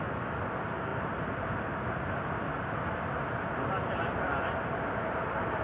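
Heavy rain falling steadily, with a Kawasaki–CSR Sifang C151B metro train pulling into the station under it; a faint tone from the train grows a little stronger near the end.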